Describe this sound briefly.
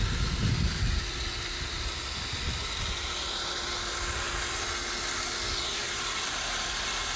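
Swimming pool pump running steadily with a constant hum, circulating water through a newly installed cartridge filter, the air leak at the front of the pump now fixed.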